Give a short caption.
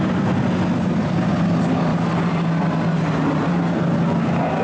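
Late model stock car engines running at a steady low pitch on the track.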